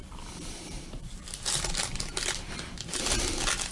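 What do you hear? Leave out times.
Foil wrapper of a Topps Tier One baseball card pack crinkling and tearing as it is handled and opened with gloved hands. The sound is faint.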